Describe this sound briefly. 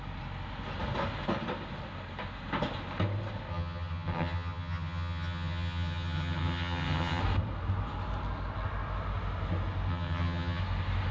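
Hitachi Zaxis 170W wheeled excavator's diesel engine running and building up under hydraulic load as it swings and works its boom.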